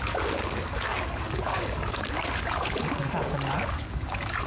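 Water sloshing and splashing as people wade through a shallow river, with faint voices underneath.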